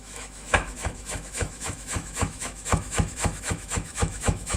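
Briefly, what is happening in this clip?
Kitchen knife chopping beetroot into small cubes on a wooden cutting board: a few scattered taps.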